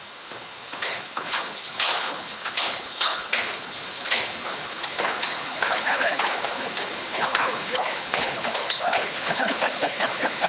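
Irregular hammer blows, roughly one every half second to a second, from restoration work on a mill water wheel. Indistinct voices join in about halfway through.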